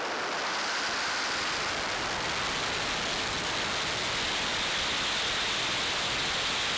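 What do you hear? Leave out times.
Loud, steady wind rush mixed with engine and propeller noise, picked up by a camera mounted outside a Pitts aerobatic biplane.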